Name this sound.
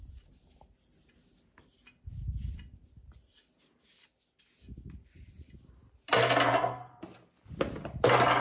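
knife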